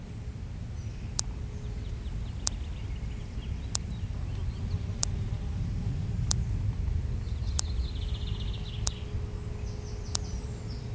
Saint-Martin-de-Nigelles, France - Electric fence
Closing a big pasture with horses, an electric fence makes tic tic tic.